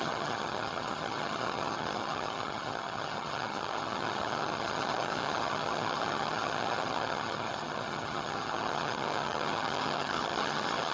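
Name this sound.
rain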